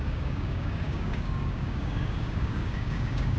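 Busy street ambience: a steady low rumble of road traffic, with faint voices underneath.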